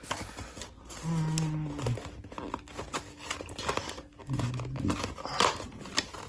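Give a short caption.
Cardboard booster box being torn open and handled: tearing and rustling of cardboard with irregular sharp taps and clicks, a few of them loud.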